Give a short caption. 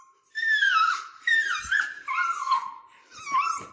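Small dog whining and yelping in a string of high, pitch-bending cries, mostly falling, one after another with short breaks: an excited greeting of its owner coming home.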